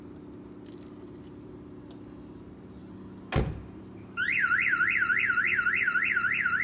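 Viper aftermarket alarm on a 1993 Ford F-150 going off: a single heavy thump about three and a half seconds in, then just under a second later the siren starts, a loud, fast rising-and-falling wail of nearly three sweeps a second. The alarm has been tripped by disturbing the truck while it is still armed.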